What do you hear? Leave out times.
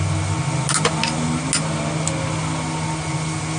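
A spoon clinking against a glass mixing bowl and the pan as pancake batter is spooned out.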